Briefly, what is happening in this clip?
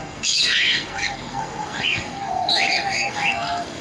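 Many caged aviary birds chirping and calling. Short high chirps come thick and irregular over a lower call that repeats steadily underneath.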